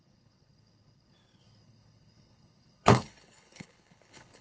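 Hoyt Carbon Spyder compound bow fired about three seconds in: one loud, sharp crack of the shot as the arrow is sent into a buck standing straight below, dying away quickly. Scattered rustling and crunching in dry leaves follows as the deer bolts, over a steady high insect buzz.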